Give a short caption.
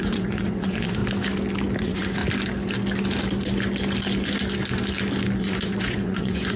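Shetland sheepdog puppies crunching and chewing dry kibble from a stainless steel bowl: a steady patter of small crunches and clicks, over a steady low hum.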